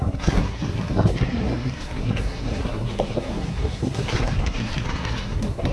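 Wind buffeting the microphone of a camera on a mountain bike ridden fast down a forest trail, over a steady rumble of the tyres. Frequent sharp knocks and rattles come from the bike jolting over wooden boardwalk planks and dirt.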